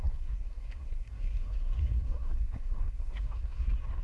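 Water lapping and splashing against a stand-up paddleboard as it is paddled, in many small irregular splashes, over a steady low wind rumble on the microphone of a camera mounted on the board.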